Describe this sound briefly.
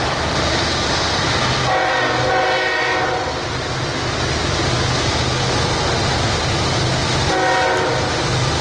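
CSX diesel freight locomotive sounding its multi-note air horn in a long series of blasts as it approaches, over the steady low rumble of the train.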